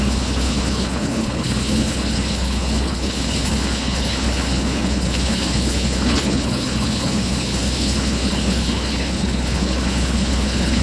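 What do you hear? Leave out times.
Sany SY80 excavator's diesel engine running steadily as the machine works, a constant low rumble.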